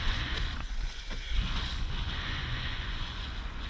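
Laser sailing dinghy driving through choppy water in a 15–20 knot wind: wind rumbling on the microphone over the steady rush and splash of water along the hull and bow spray, with a louder surge about one and a half seconds in.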